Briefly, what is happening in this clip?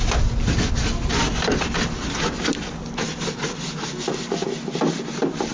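A wheel-cleaner-type scrubbing brush rubbing over engine-bay surfaces in irregular scraping strokes.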